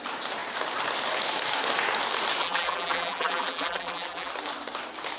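Audience applauding, a dense patter of many hands clapping that swells to its loudest in the middle and fades near the end.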